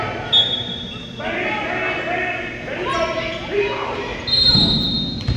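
Referee's whistle blown twice in a gymnasium, each a steady shrill blast just under a second long: one about half a second in and a louder one near the end, over shouting voices.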